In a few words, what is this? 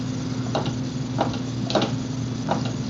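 clicking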